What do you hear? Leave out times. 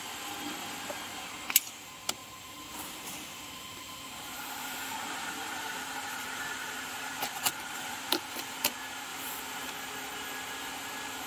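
Steady machine hum.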